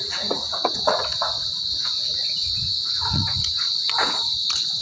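Steady chorus of crickets, a continuous high-pitched trill, with a few faint knocks and rustles in the foreground.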